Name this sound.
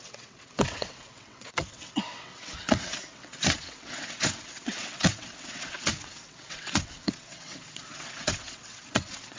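hoe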